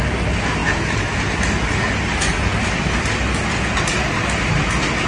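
Automatic mosquito-net bed canopy lowering its net: a steady low hum and hiss with light, irregular ticking.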